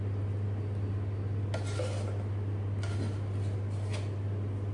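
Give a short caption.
Metal spoon, fork and cooking pot clinking and knocking against a ceramic bowl as noodles are shaken out and mixed.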